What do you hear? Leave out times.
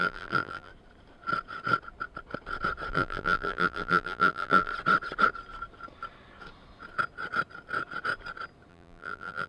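Folding pruning saw cutting a shallow kerf around a wooden log, quick back-and-forth strokes rasping through the wood with a steady high ring under them, scoring a stop cut. The sawing stops briefly a few times as the log is turned.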